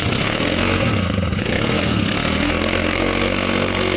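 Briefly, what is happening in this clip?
2011 Suzuki King Quad 750 ATV's single-cylinder engine idling with a steady pulsing beat.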